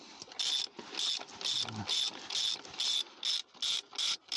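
Small hand ratchet clicking in repeated strokes while undoing a wheel bolt on a mobile crane's wheel, about two to three strokes a second, quickening toward the end.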